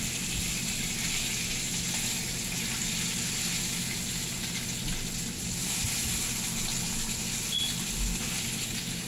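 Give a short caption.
Bacon sizzling steadily in a frying pan.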